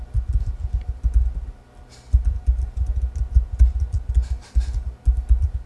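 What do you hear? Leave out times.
Rapid typing on a computer keyboard.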